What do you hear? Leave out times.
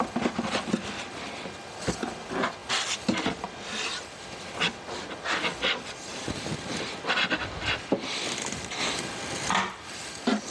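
Wooden drawer parts knocking and rubbing as they are handled.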